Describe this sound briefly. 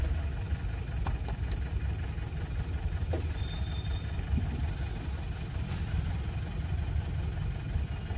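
Steady low rumble of a car idling, heard from inside the cabin while standing in traffic.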